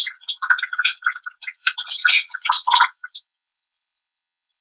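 Milk being poured into and mixed with a thick ground coconut and poppy-seed paste in a saucepan: soft, irregular wet squishing and dripping for about three seconds.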